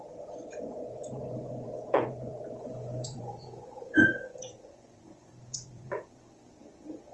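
Scattered light clicks and taps, with a sharper knock about four seconds in, over a steady low hum.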